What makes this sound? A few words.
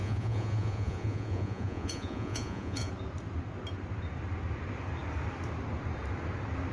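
cutlery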